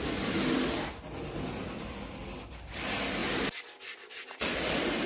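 Carpet rake dragged across berber carpet in long, scratchy strokes, about four of them, with a brief silent break about three and a half seconds in.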